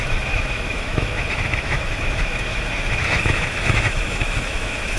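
Wind buffeting the microphone of a camera on a moving bicycle, with a steady low rumble and road noise from riding, and a brief sharper burst near the end.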